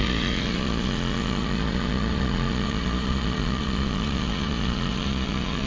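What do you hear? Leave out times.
Honda CRF250R dirt bike's single-cylinder four-stroke engine running at a steady, fairly constant speed while the bike cruises along.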